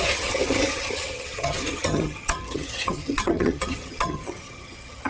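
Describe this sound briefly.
Tomatoes, onion and garlic sautéing in oil in a thin stainless steel pot over high heat, sizzling steadily. A utensil stirs them, scraping and clicking against the pot many times.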